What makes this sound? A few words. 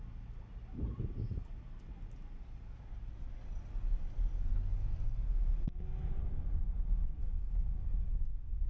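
vehicle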